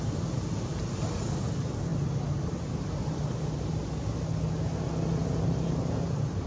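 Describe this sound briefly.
Steady low rumble and hiss of outdoor background noise.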